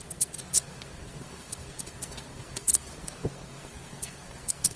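Scattered light metallic clicks and clinks as the rods and frame of a black wire basket rack are handled and fitted together, with one duller knock about three and a half seconds in.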